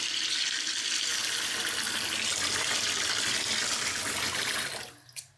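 Hot water tap running into a kitchen sink: a steady gush of water filling the sink, turned off about five seconds in, then one short knock.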